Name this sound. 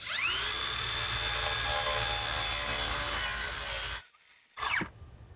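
circular saw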